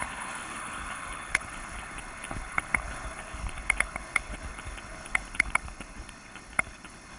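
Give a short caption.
Mountain bike ridden over sidewalk paving: irregular sharp clicks and knocks as the bike and helmet-camera rig jolt over the bumps, over a low rumble of wind on the microphone.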